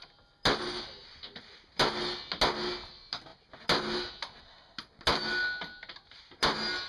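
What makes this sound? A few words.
submachine gun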